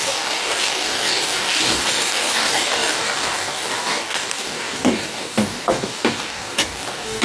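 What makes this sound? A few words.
fountain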